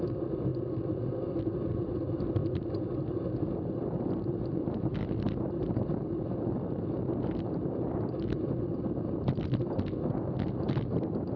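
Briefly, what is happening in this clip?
Road bicycle riding at racing speed: steady wind rush over a bike-mounted camera microphone mixed with tyre noise on concrete road, with frequent small ticks and rattles from the bike.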